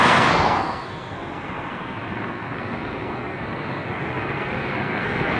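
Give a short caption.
Boeing 747-400 freighter's four jet engines at takeoff thrust during its takeoff roll.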